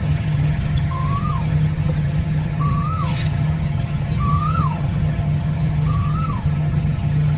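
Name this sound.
bird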